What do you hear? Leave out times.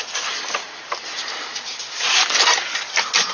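Scattered metallic clicks, clanks and scrapes of a floor jack being worked and a coilover strut being guided into the steering knuckle, with a cluster of sharp clicks late on.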